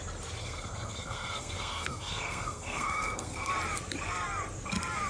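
A bird calling again and again, about two calls a second, with sharp knife taps on a wooden chopping block; the loudest tap comes about two seconds in.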